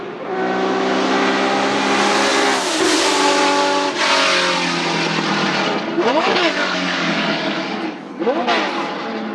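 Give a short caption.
Porsche 917 race car's air-cooled flat-12 engine at speed on track, over several passes.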